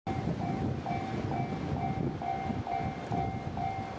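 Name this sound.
crossing bell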